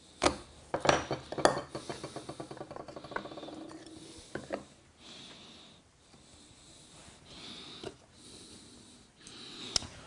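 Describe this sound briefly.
Bench chisel (vintage Stanley 750) hand-paring a walnut dovetail tail: irregular short scrapes of the blade shaving end grain and light clicks of steel on wood.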